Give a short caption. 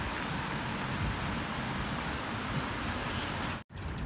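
Road traffic noise: cars passing a roundabout, a steady noisy hum with rumble low down.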